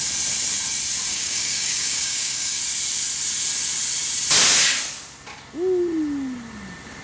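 Compressed air hissing steadily from an air-compressor hose into a truck tire on a steel wheel as it is inflated. Almost four and a half seconds in there is a louder, short burst of air, then the hiss dies away. About a second later comes a brief falling squeal.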